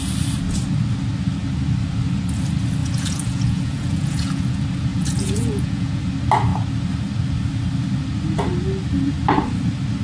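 Water poured into a pot of simmering broth with rice vermicelli, chicken and celery, splashing and trickling over a steady low hum. Two sharp knocks, about six and a half and nine and a half seconds in, are the loudest sounds.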